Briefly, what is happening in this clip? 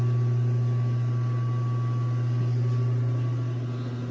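A woodshop machine running with a steady low hum.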